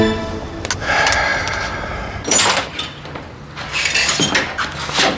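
A room door being pushed open, with a sharp knock from the door and latch, followed by a few light footsteps and clicks as someone walks in carrying a tray.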